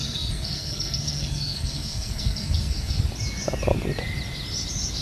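Woodland songbirds singing over one another in quick chirps and trills, over a low steady rumble. Two short low-pitched sounds come near the start and about three and a half seconds in.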